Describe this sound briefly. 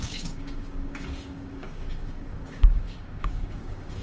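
A metal fork whisking an egg with seasonings in a plastic mixing bowl.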